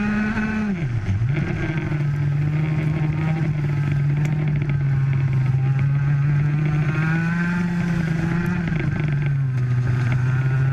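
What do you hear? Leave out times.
Racing kart engine heard from on board, running hard at race speed.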